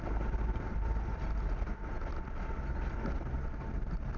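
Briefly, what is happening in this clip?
A vehicle driving along a rough dirt track: a steady low engine and road rumble with tyre noise and a faint steady whine.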